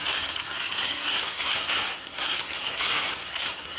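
Potting mix pouring out of a large plastic bag onto a wooden platform as the bag is tipped and shaken: a gritty, uneven hiss with crinkling and small crackles from the bag.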